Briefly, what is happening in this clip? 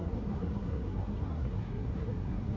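Cabin noise inside a Boeing 737-800 on final approach.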